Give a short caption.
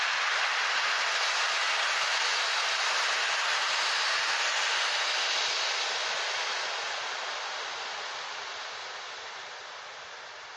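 A locomotive-hauled intercity passenger train rolling past as it arrives at a station.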